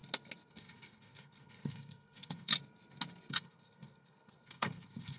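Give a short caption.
Scattered knocks and clatter of tools and tiles being handled.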